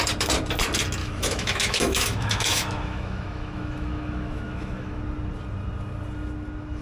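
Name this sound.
metal clatter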